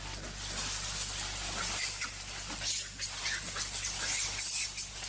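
Dry leaf litter rustling and crackling as macaques scramble and run across it, with a string of short sharp crackles in the second half.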